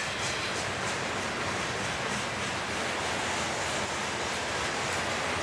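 Freight train's tank cars and boxcars rolling past, a steady noise of steel wheels on rail.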